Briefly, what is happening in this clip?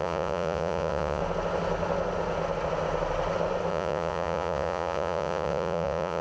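Motor and propeller of the radio-controlled aircraft carrying the camera, heard on board and running steadily in flight as a continuous hum.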